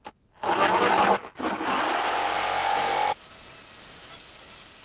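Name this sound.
jigsaw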